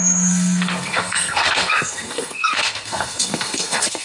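Low hum of a classroom PA loudspeaker that dies away about a second in. Then come scattered light knocks and shuffles, typical of a class of boys settling at wooden desks.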